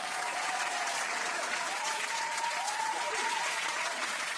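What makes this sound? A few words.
crowd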